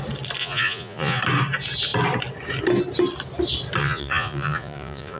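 Metal spoon and fork scraping and clinking against a plate as they work through a plate of instant noodles, a run of quick irregular clicks and scrapes.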